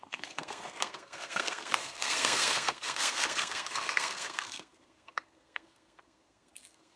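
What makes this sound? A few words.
paper bag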